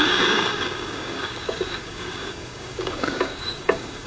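Zenith A-410-L solid-state table radio hissing with AM static as its dial is tuned off-station between broadcasts; the hiss drops lower after about two seconds, and a few faint clicks come near the end.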